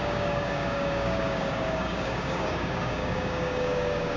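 Interior running noise of a JR West 207 series 1000 electric train (renewed car) under way. Steady wheel and rail noise is joined by a thin whine that slowly drops in pitch.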